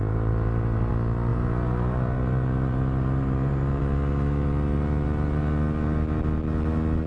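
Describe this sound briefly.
Kawasaki Rouser NS160 Fi's single-cylinder engine pulling up through the gears under way.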